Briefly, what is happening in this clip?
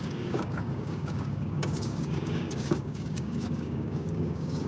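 Steady low hum of a vehicle engine running, with a few light clicks from hands working behind a motorcycle's rear fender.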